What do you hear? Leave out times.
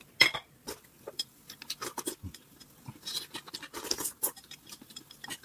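Chopsticks clicking and scraping against a porcelain bowl as rice porridge is scooped into the mouth, with soft eating sounds in between.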